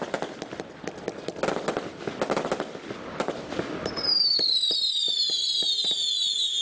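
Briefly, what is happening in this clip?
Fireworks.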